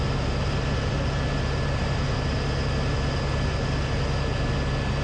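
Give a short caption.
Helicopter in flight, heard from inside the cabin: a loud, steady drone of engine and rotor with a constant high whine, unchanging throughout.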